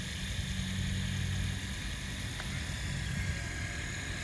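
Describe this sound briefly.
Radio-controlled hydraulic excavator running as it swings and raises a loaded bucket: a steady low hum with a faint high whine above it.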